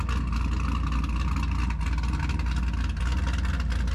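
A Chevrolet SS's 6.2-litre LS3 V8 idling through its exhaust with a steady low rumble.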